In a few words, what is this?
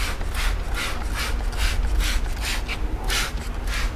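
spray bottle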